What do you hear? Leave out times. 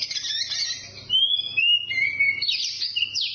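Male oriental magpie-robin singing.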